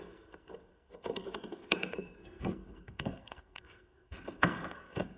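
Flathead screwdriver prying at the plastic tab of a Ford F-150 side mirror housing: a run of small, irregular plastic clicks and scrapes, with sharper snaps about one and a half seconds in and about four and a half seconds in.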